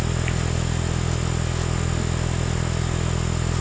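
Steady low hum with no distinct events.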